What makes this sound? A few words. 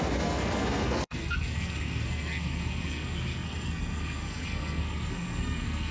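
traffic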